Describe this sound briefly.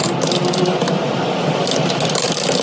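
Typing on a computer keyboard.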